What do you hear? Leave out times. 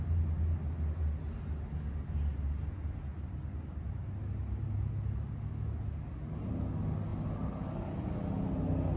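A motor vehicle passing close by.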